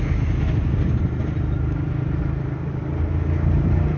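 Single-cylinder four-stroke engine of a 1986 Honda XL 125 motorcycle running steadily.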